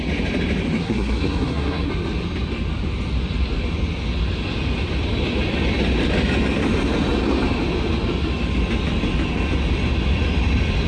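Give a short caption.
Union Pacific diesel locomotive sounding its air horn.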